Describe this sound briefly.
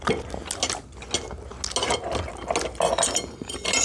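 Table eating sounds: crispy fried chicken being torn and chewed by hand, with small clinks of chopsticks against plates.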